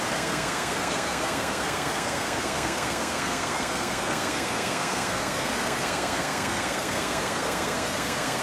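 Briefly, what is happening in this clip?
Creek water rushing over rocks, with faint voices.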